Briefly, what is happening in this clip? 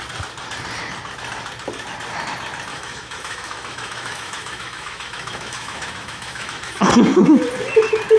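Ceiling fan turning with soda-can windmills mounted on its blades, a faint steady whir.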